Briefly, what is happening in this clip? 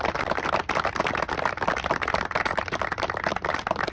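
A small seated audience applauding: many hands clapping at once in a dense, steady patter.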